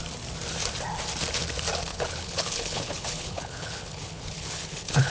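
Dry hay in a rabbit nest rustling and crackling in quick, irregular ticks as it is handled and parted close to the microphone, with a louder bump near the end.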